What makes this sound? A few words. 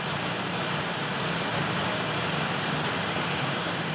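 chirping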